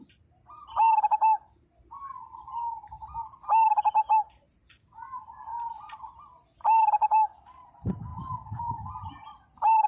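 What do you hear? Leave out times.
Zebra dove (perkutut) singing.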